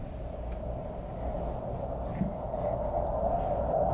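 Milky popsicle mixture being poured from a plastic pitcher into plastic popsicle molds: a steady stream of liquid noise that grows gradually louder.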